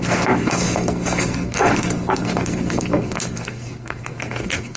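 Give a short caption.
Clear plastic Ziploc bag crinkling and rustling in irregular bursts as hands fumble at its zip seal, struggling to get it open.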